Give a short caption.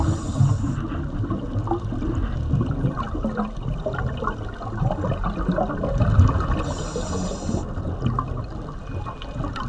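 Underwater scuba diver's breathing.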